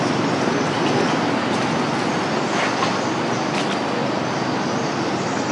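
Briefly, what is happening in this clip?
Steady outdoor forest ambience.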